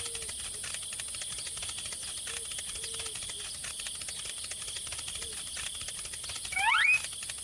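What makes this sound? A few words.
toy tractor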